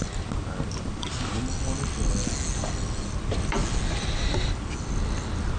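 A few sharp knocks and clicks on the wooden pier, the loudest about three and a half seconds in, over a low wind rumble, with faint high chirping.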